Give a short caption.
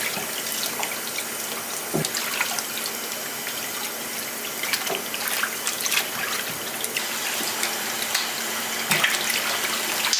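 Tap water running into a stainless steel bowl in a steel sink while hands scrub parboiled pork backbones, with scattered clicks and knocks of bone against the bowl.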